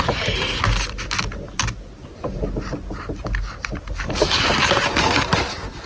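Paper sheets of a ring-binder planner being handled, with light clicks and rustles, then a pencil scratching as it writes on the paper about three and a half seconds in.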